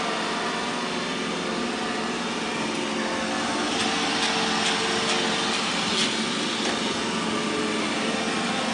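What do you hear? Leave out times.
iRobot Roomba e5 robot vacuum running across a hardwood floor: a steady whir and hiss from its suction fan and brush motors, with a few faint ticks.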